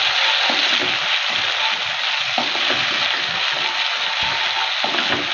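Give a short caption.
Browned onions and ginger-garlic paste sizzling in hot oil in a nonstick wok, a steady hiss, while a slotted spatula stirs them with irregular scraping strokes.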